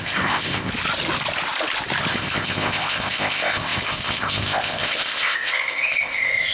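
Two poodles playing in shallow river water and mud: a busy run of splashes and paw scuffles with dog sounds. A short high whistling note comes about five seconds in.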